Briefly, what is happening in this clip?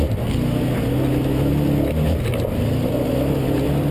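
Yamaha Raptor 700 ATV's single-cylinder four-stroke engine running hard under throttle, its pitch rising and falling as it is ridden over sand, with a couple of brief throttle lifts. It is heard from a helmet-mounted camera.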